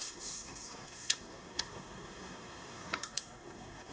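A few faint computer mouse clicks over quiet room tone: one about a second in and two close together about three seconds in.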